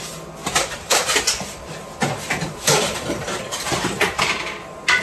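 Scattered short knocks and clinks of a frying pan and cooking utensils as tomatoes are added to the pan and stirred.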